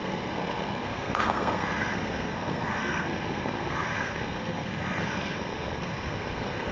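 A croquet mallet strikes the ball once with a sharp crack about a second in. A bird then calls several times in the background.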